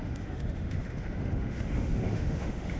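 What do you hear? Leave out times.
A 2019 Marin Bobcat Trail 5 hardtail mountain bike rolling along a dirt trail over dry leaves: a steady low tyre and frame rumble with rattles, swelling and easing with speed.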